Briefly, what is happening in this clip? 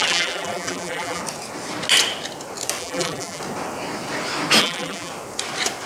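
A few scattered metal clinks and knocks from a bar levering at a seized cylinder head held on its locating dowels.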